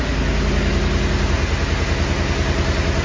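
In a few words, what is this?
van engine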